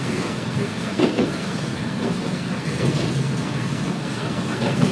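Kominato Railway KiHa 200 diesel railcar running along the line, heard from inside the cab: a steady low drone from the engine and running gear. Wheels knock over rail joints about a second in and again near the end.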